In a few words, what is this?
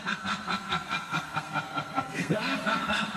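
cackling laugh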